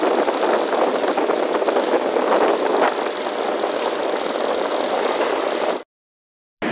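Industrial stainless-steel bowl dough mixer running, a steady machine noise; a brighter hiss joins about two and a half seconds in, and the sound cuts out for under a second near the end.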